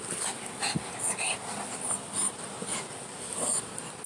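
A Shih Tzu playing with a hand right by the microphone: a string of short, irregular noisy sounds from its mouth, breath and fur against the hand, with one sharp knock about a second in.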